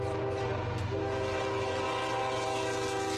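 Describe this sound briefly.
Air horn on a Norfolk Southern GE ES44DC freight locomotive sounding for a grade crossing.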